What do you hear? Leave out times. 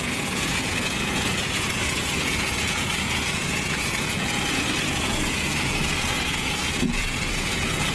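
Battery-operated toy helicopter's small 1.5-volt motor running steadily, spinning the main rotor as the hanging toy circles on its thread.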